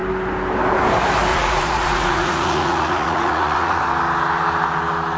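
A car passes close by with loud tyre and road noise, swelling from about half a second in and easing off near the end. Under it the Federal Signal Model 7 siren holds a steady tone that slowly drops in pitch as it winds down after its alert cycle.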